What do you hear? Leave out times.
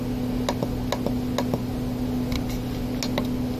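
GQ GMC-500 Geiger counter clicking.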